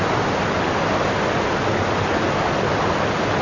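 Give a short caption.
A steady, even rushing noise that holds at one level throughout, without gusts, beats or distinct events.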